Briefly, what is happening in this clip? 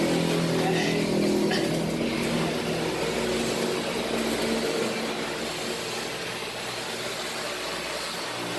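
A vehicle engine running over a steady background noise.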